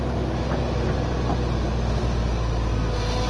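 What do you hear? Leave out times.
Hitachi hydraulic crawler excavator's diesel engine running steadily under working load as it digs and moves peat and debris.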